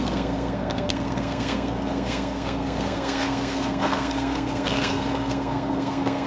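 Kitchen work sounds: a steady machine hum under scattered light clicks and knocks, with a short falling squeak at the very start.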